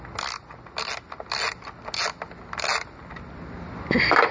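Socket ratchet clicking in short runs, about six strokes roughly half a second apart, as it backs off the 10 mm nut on the fuse box's power terminal. Near the end come two louder sharp clacks.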